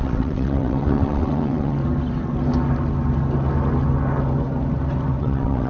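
Coach boat's engine running at a steady low speed, a constant hum, with wind and water noise over it and a few light splashes or knocks.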